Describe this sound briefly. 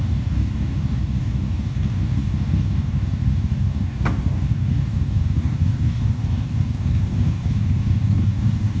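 Reproduction Shelby Cobra's engine idling steadily through its side exhaust pipes, a constant low rumble.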